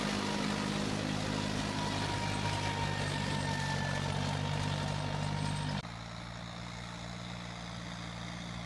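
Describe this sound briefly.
Deutz-Fahr Agromaxx 60 tractor's diesel engine running steadily under load while pulling a rotary tiller through dry orchard soil.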